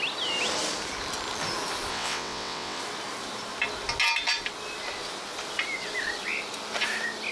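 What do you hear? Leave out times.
Metal frame parts of a flatpack glider chair knocking and clinking as they are handled and bent into line.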